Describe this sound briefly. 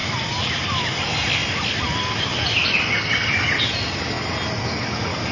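Rural countryside ambience: many birds chirping and calling over a steady high insect drone.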